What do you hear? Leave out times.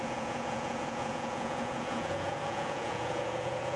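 Toyota 79 series Landcruiser's V8 turbo-diesel running at a steady speed with its rear wheels driving the rollers of a chassis dynamometer, a continuous drone with a steady whine over it, while the engine warms up before the tuning runs.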